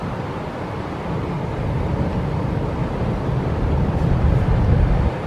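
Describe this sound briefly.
Wind buffeting the microphone.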